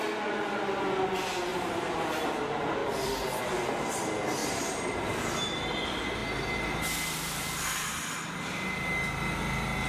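Westinghouse-Amrail R68 subway train braking into a station: a whine of several tones falling in pitch as it slows over the first six seconds. A hiss of about a second follows as it comes to a stop, and a sharp knock comes at the very end.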